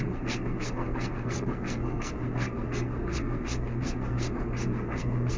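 A bar of soap being grated on a metal hand grater: faint, even rasping strokes, about three to four a second.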